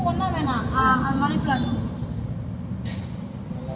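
Voices talking in the background, mostly in the first two seconds, over a steady low rumble, with a short click about three seconds in.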